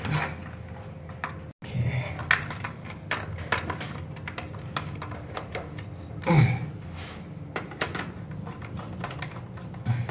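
Scattered light clicks and taps of hand work on a Schneider consumer unit as it is wired, coming irregularly.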